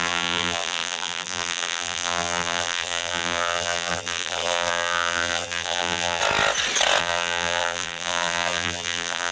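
Handheld electric demolition hammer chipping into a concrete floor, hammering loudly with a motor whine, with a couple of brief pauses as the bit is repositioned.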